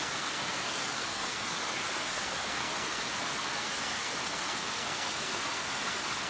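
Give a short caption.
Forest stream rushing over rock slabs: a steady, unbroken rush of water.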